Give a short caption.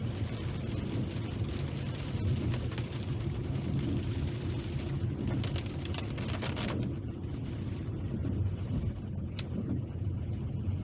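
Steady car road noise heard from inside the cabin while driving in rain, with rain on the windscreen and the wipers sweeping across the glass.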